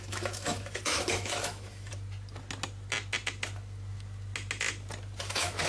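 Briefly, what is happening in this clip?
Computer motherboard being snapped and pried apart with pliers: an irregular run of sharp clicks, snaps and metal-on-metal clatter as small mounts break off the board, over a steady low hum.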